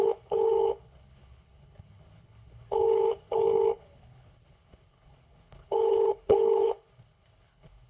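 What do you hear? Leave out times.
Telephone ringback tone of an outgoing call.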